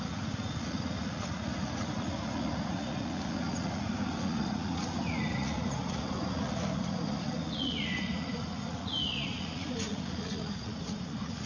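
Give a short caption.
Outdoor ambience.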